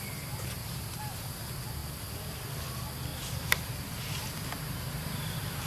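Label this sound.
insects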